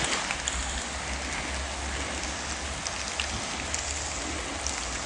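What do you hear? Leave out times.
Outdoor woodland ambience: a steady even hiss over a low, uneven rumble on the microphone, strongest in the first moment, with a few faint scattered ticks.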